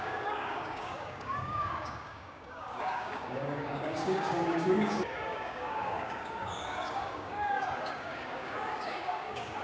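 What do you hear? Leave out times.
Basketball game sounds in an echoing gym: the ball bouncing on the hardwood court, short sneaker squeaks, and players and spectators shouting and talking.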